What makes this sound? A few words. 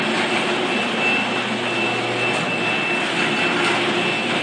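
garage door opener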